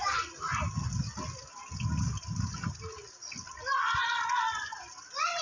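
Water trickling from a tiered clay-pot fountain into a garden fish pond, with children's voices in the background near the start and again in the second half. Two low muffled rumbles come in the first half.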